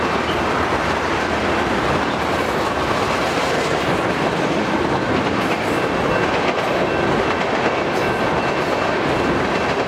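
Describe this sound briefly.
Crude-oil tank cars of a long freight train rolling past: the steady noise of steel wheels running over the rails, with a faint steady high-pitched whine.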